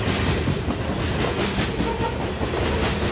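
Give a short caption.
Freight train's covered grain hopper cars rolling past close by: steady noise of steel wheels on rail.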